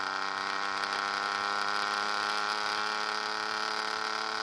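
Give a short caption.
Suzuki Samurai's four-cylinder engine through a straight-pipe exhaust, accelerating through the gears.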